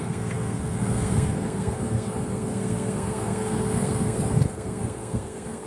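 Wind buffeting the phone's microphone: an uneven, gusty rumble that eases a little near the end, with a steady hum under it.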